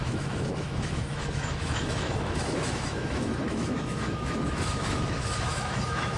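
Freight train cars rolling past, a steady rumble with the clickety-clack of wheels over rail joints. A thin, steady high squeal from the wheels joins about halfway through.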